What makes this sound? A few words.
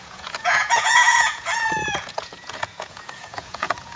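rooster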